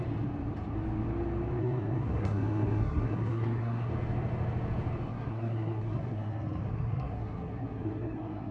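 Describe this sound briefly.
Isuzu Erga city bus's straight-six diesel heard from inside the passenger cabin: idling steadily.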